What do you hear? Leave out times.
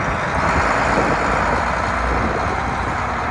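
John Deere 8640 four-wheel-drive tractor's six-cylinder diesel engine running as the tractor drives. The engine note holds steady and shifts to a new pitch a few times.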